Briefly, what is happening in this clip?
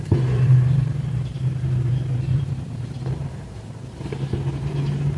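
A low, steady engine-like motor hum.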